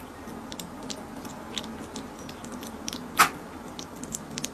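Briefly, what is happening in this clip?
Kitten eating wet food from a plate, close up: irregular wet licking and chewing clicks over a steady hiss.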